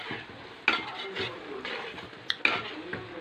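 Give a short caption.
A spoon stirring thick chicken curry in a metal pot: about seven sharp scrapes and knocks against the pot, over a steady hiss from the simmering curry.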